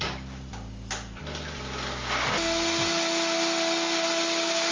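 Countertop blender switched on about halfway through, its motor running loud and steady at high speed as it blends coconut milk, dates and durian into a drink. Two short knocks come first as the blender is handled.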